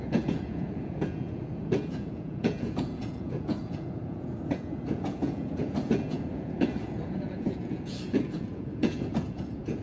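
Pakistan Railways passenger coaches rolling past, their wheels clicking irregularly over the rail joints over a steady rumble. A brief high hiss comes about two-thirds of the way through.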